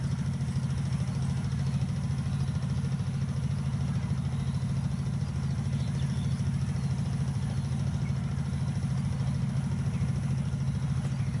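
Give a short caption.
Steady low drone of a distant diesel locomotive engine running, holding an even level with no change in pitch.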